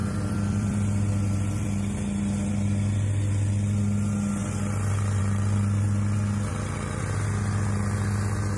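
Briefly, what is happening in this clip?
An engine running steadily with a low, even hum.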